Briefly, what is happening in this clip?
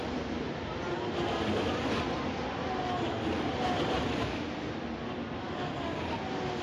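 Formula One cars' turbocharged V6 engines passing one after another, each engine note falling in pitch as the car goes by.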